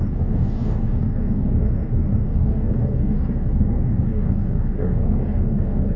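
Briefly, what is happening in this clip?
Semi truck's diesel engine idling steadily, heard from inside the cab, with the cab ventilation fans blowing.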